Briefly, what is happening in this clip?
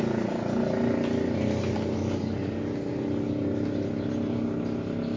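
A motor running steadily: an even, low hum that holds one pitch throughout.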